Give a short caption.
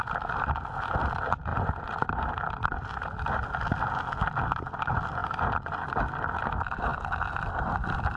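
The Honda GXH50 four-stroke engine driving the gold dredge pump runs steadily.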